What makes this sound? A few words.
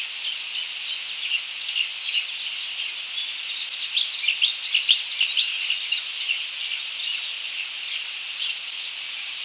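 bird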